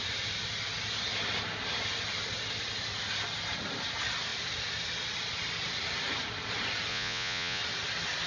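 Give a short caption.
Pressure washer's high-pressure water jet hissing steadily as it blasts a fabric window awning, with the steady low drone of the pressure washer running underneath.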